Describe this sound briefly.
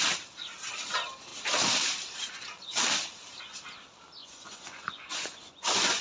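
Hand scythe cutting through thick stinging nettles.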